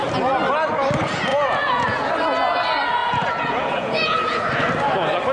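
Several men's voices shouting and calling to each other across a football pitch, overlapping, with a few short thuds underneath.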